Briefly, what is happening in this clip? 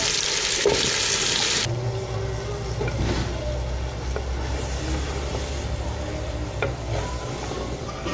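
Chopped turnips sizzling loudly in hot spiced oil in a clay pot.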